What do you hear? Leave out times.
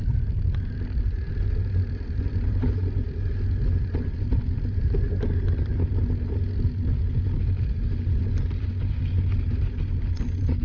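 Mountain bike ridden on a dirt trail, picked up by a camera mounted on the bike: a steady low rumble of knobby tyres rolling and wind on the microphone.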